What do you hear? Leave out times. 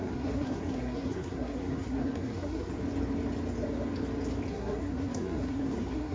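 Home aquarium's filter and air bubbler running: steady trickling and bubbling water over a constant low hum.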